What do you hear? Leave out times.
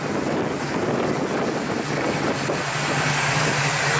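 Chevy II's engine and exhaust running with a steady low drone as the car rolls slowly past at low speed.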